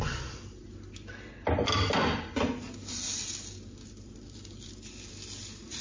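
Kitchen clatter: a plate set down on a gas stove with a few sharp knocks about one and a half seconds in. Then faint sizzling as a pat of butter melts in a nonstick frying pan while a wooden spatula pushes it around.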